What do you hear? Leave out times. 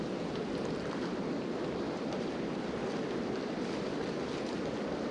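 Steady rush of wind on the microphone.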